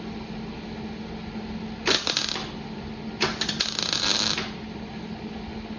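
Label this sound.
metal clinking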